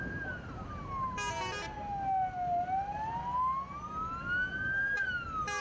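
A vehicle siren wailing, its pitch sliding slowly down and up about every five seconds. Two short horn blasts cut in, one about one and a half seconds in and one near the end, over the low rumble of vehicle engines.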